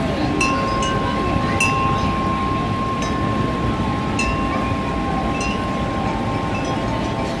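Metal chimes ringing: a few bright struck notes and one steady ringing tone held on. Underneath runs a steady low rush of noise.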